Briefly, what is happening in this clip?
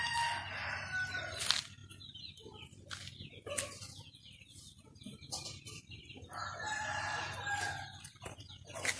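Chickens calling: a rooster crowing and hens clucking in about five separate bouts, with scattered short sharp clicks in between.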